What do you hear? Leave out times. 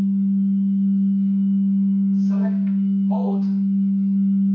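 Steady 196 Hz sine test tone from a signal generator, played through a loudspeaker to measure a tunable Helmholtz-resonator absorber panel.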